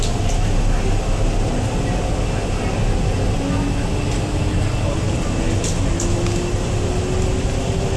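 Interior running noise of an MTR East Rail line R-train (Hyundai Rotem electric multiple unit) under way: a steady rumble with a motor whine that rises slowly in pitch from about three and a half seconds in as the train gathers speed. A few short clicks come near the start and again around five and a half seconds in.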